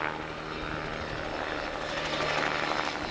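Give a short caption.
Engine drone of a low-flying spray aircraft, growing steadily louder as it approaches.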